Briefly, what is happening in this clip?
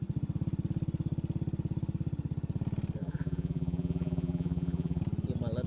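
Small motorcycle engine running steadily at low speed, its note dipping briefly several times as the throttle is eased.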